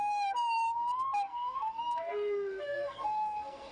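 A siren-like run of clear, held high notes that step from one pitch to another, with small slides between some of them, like a short tune.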